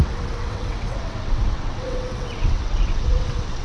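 Outdoor background: a steady low rumble of wind and handling on the microphone, with a couple of soft thumps, as the camera is carried around the car. Three faint short whistle-like notes and a few faint chirps sound in the distance.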